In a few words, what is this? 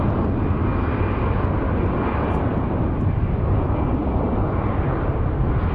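jet airliner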